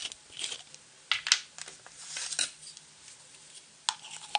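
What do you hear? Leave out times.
A silver screw cap being twisted off a small bottle of glitter, a run of clicks and scrapes.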